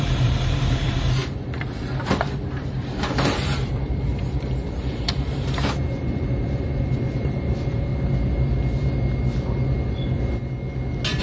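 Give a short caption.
Steady low hum of kitchen equipment.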